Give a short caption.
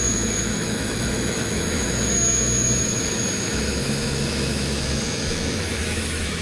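Radio-controlled AJ Slick aerobatic model plane flying and coming in to land.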